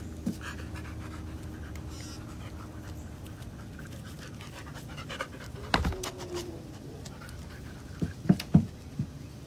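Dog panting steadily, with a sharp knock about halfway through and a few louder knocks about three-quarters of the way through.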